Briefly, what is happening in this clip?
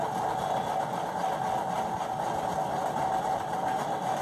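Steady machine hum with a constant tone, like a fan or small motor running, unchanged throughout.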